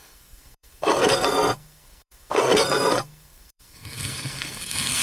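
Foley of hard objects on a wooden surface: an object hits the wood twice, each a short clatter with a brief bright ring. Then an object scrapes across the wood for about a second and a half, growing louder until it stops.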